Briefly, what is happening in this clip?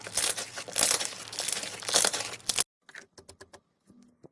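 Hands squeezing slime: a bubble-filled orange slime crackles and pops in repeated squeezes.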